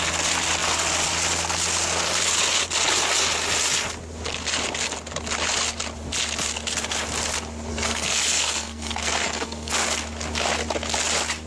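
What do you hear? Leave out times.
Car driving on an icy road, with a loud, dense rush of wind and road noise and the engine's low, steady hum underneath.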